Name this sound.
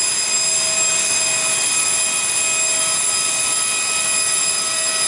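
jet engine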